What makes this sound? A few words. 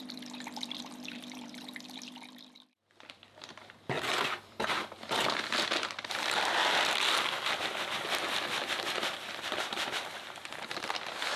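soil substrate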